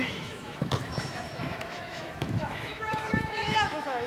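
A few dull thuds of soccer balls being kicked and bouncing on indoor turf, the sharpest about a second in, with other players' voices in the background near the end.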